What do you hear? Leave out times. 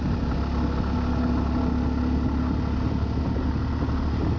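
Motorcycle engine running steadily.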